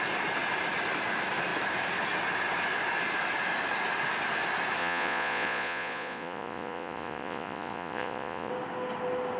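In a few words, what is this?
electric locomotive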